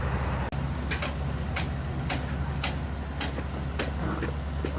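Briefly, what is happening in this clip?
Steady low drone of an engine running on the site, with groups of sharp taps of a steel trowel on hollow clay bricks as they are set in mortar.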